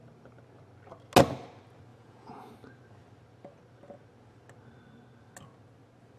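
Small hand tools clicking and tapping at a circuit board while relay pins are desoldered, with one loud sharp snap about a second in.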